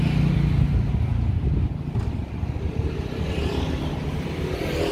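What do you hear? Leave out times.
Street traffic, vehicles passing one after another, each swelling and fading.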